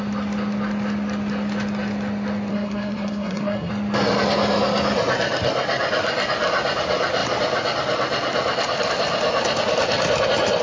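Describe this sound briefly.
Model Milwaukee Road F-7 Hudson steam locomotive and its passenger cars running along the track.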